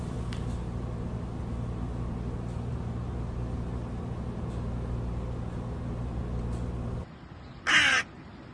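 A steady low hum, then a crow cawing: one loud caw and a fainter one a second or so later.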